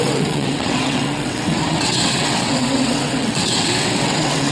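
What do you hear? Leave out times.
Electric 2wd RC buggies with 17.5-turn brushless motors racing on a dirt track: a steady motor and drivetrain whine.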